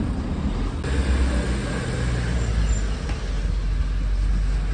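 Motor vehicle running with road noise, a steady low rumble.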